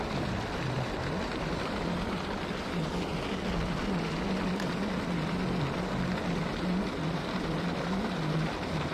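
Steady rushing and splashing of a pond aerator fountain's water jet, under a low hum that wavers up and down in pitch. A single faint click about four and a half seconds in.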